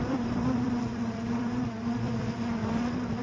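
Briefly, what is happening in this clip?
3DR Solo quadcopter's propellers and motors buzzing in flight, heard up close from a camera taped to its frame.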